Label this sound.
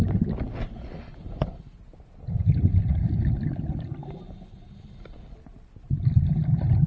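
scuba bubbles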